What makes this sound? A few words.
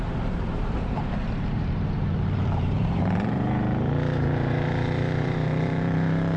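car engine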